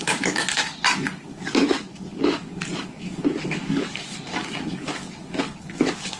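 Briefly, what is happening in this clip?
A person eating close to the microphone: chewing and biting food, with scattered crunches and wet mouth clicks.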